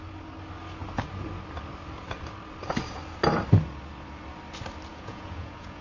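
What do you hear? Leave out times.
Stainless steel pan and pot knocking and clinking against a gas stove's grate: a few separate knocks.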